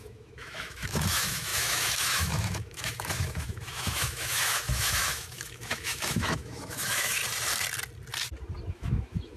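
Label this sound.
dry leaves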